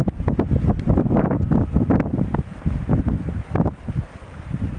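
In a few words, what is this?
wind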